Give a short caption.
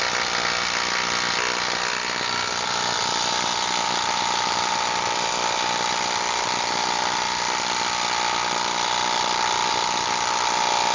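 DeWalt 12V Xtreme brushless impact driver hammering without a break as it drives a 4-inch lag screw into a wood round, with rapid rattling impacts over a steady high whine. It is under heavy load, the lag sinking slowly.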